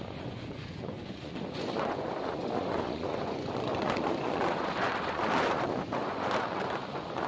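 Wind rushing over the microphone of a phone carried on a moving motorcycle, with the motorcycle running underneath; the rush gets louder about one and a half seconds in.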